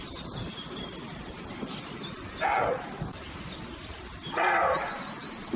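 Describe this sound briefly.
Roe deer buck barking.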